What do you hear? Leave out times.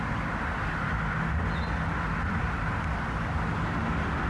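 Wind buffeting the microphone in a steady low rumble outdoors, with a few faint high chirps.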